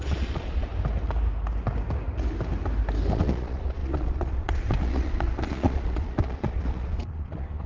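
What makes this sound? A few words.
footsteps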